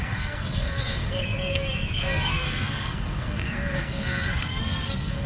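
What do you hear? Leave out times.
Birds calling.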